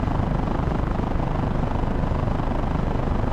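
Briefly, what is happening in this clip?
A steady, even low rumble of background noise with no distinct events.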